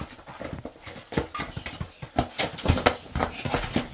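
A steel shovel scraping into loose dirt and tipping soil and clods into a metal wheelbarrow, with irregular knocks and scrapes.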